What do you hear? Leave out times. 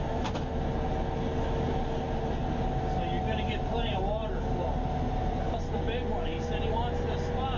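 Tractor engine running steadily, heard from inside the enclosed cab.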